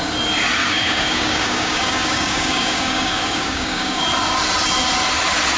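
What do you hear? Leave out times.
Steady factory-floor machinery noise: an even hiss and hum.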